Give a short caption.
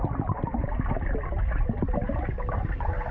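Water rushing and bubbling, recorded by a camera held underwater while a swimmer strokes and breathes out streams of bubbles, so the sound is muffled, with a dense crackle of bubbles.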